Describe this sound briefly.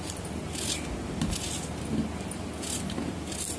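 A small kitchen knife cutting a peeled onion into thick chunks on a plate.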